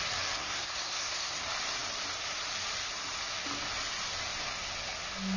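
Potato curry sizzling hard in a hot kadai just after a bowl of water has gone into the fried spice masala, stirred with a plastic slotted spatula. A steady bright hiss that eases slightly near the end, with a couple of soft spatula knocks.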